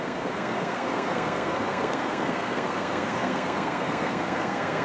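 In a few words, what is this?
diesel locomotive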